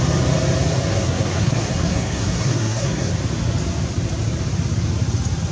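Steady low rumble with an even hiss over it, with no distinct event.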